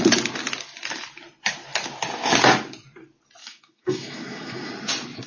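Small clear plastic zip bags of rotary-tool accessories crinkling as they are handled over a plastic carrying case, in several short rustles with quiet gaps between them.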